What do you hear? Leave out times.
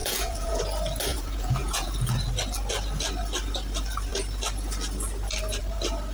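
Close-miked eating with the fingers.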